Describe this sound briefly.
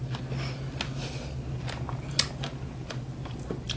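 Mouth sounds of people chewing and biting fresh strawberries: scattered soft wet clicks and smacks, over a faint steady low hum.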